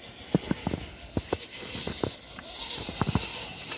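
Irregular crunching footsteps in wet, sticky snow, a few steps a second. From about one and a half seconds in, a faint high whine from a 4WD RC crawler's electric motor and gears runs under them.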